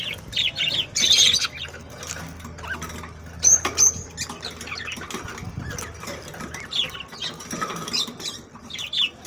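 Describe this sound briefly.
A small flock of budgerigars chattering in short, high chirps and warbles.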